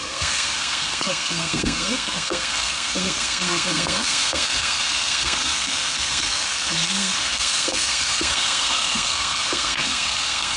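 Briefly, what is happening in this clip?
Pork and chicken pieces sizzling in a steel frying pan while a wooden spatula stirs them, with scattered sharp clicks of the spatula against the pan.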